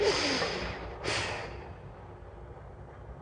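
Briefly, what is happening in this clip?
A woman's audible breaths, close to the microphone.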